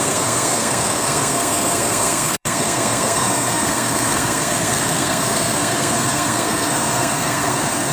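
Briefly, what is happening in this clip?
Mil Mi-8 helicopter's twin turboshaft engines and main rotor running, heard as a loud, steady cabin noise in flight.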